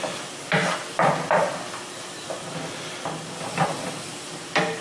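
Wooden spatula knocking and scraping against a pan while stirring sautéing mushrooms: three sharp taps close together about a second in, then a few softer ones.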